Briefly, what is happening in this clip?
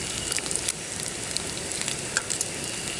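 Slices of pork sizzling and crackling in a frying pan.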